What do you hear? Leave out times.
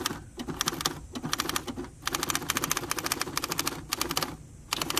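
A 1964 Hermes Ambassador manual office typewriter being typed on: fast runs of key and typebar strikes clacking against the platen, broken by several short pauses.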